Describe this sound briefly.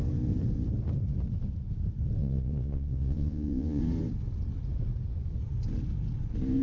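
Dirt bike engine revving up and down in repeated bursts on a trail ride, over a heavy steady rumble of wind and engine noise on the microphone.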